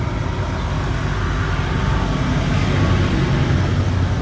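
Steady low rumbling background noise with no distinct event.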